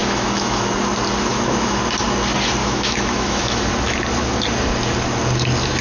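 Spatula stirring melted chocolate and cream in a glass bowl: soft wet squishing with scattered light taps against the bowl, over a low steady hum.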